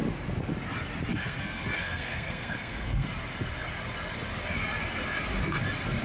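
Engine and road noise of a Mahindra Bolero Maxi Truck pickup driving slowly, heard from inside the cab, with a few low thumps.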